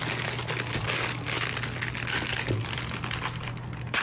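Thin, light plastic packaging crinkling and rustling as it is opened and pulled off a hard-shell card case, with a louder crackle about four seconds in.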